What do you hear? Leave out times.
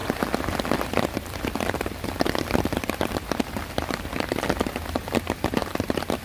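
Steady rain falling on alley pavement and surfaces.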